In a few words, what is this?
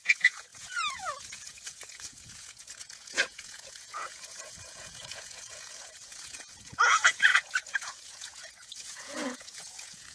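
baby laughter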